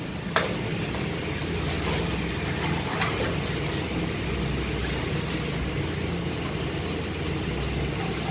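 A steady low machine drone, like an engine or fan running, with a few faint ticks from tools being handled.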